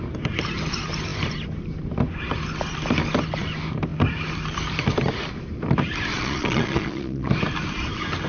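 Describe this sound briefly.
Water sloshing and slapping against a fishing kayak's hull, with wind on the microphone and frequent short splashy knocks.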